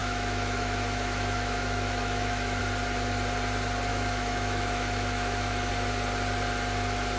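Steady electrical hum with a fan-like whir from the amplifier test bench equipment, unchanged in level while the amplifier's output is turned up.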